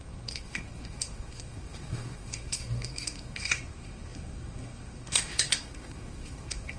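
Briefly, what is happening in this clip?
Light, scattered clicks and taps of miniature Copic marker replicas being slotted into a small clear acrylic case.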